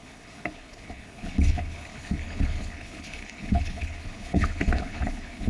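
Paddling a fishing kayak on a river: the paddle working through the water stroke after stroke, with short low thumps about once a second.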